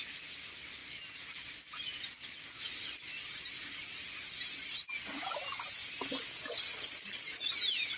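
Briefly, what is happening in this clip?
Wild songbirds chirping and singing with many short, quick calls.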